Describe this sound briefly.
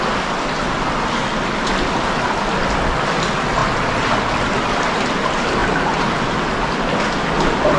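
Underground cave river rushing as a steady noise of flowing water, with a few brief sharper splashes on top.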